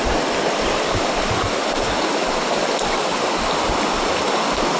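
Shallow creek water flowing steadily, with a faint click about three seconds in.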